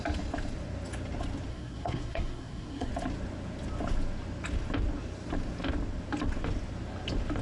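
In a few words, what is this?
handling noise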